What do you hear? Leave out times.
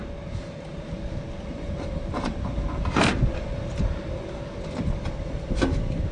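A knife shaving the green insulation off a ground wire.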